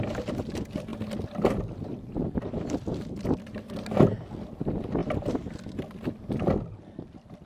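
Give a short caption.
Single sculling boat being rowed: oars and sliding seat working in a steady stroke over water rushing past the hull.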